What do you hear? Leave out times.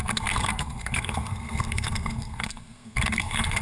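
Tamiya Bullhead RC monster truck driving through tall grass, heard onboard: a steady electric-motor and gearbox drone with grass brushing the body and frequent knocks over bumps, running on nearly flat batteries.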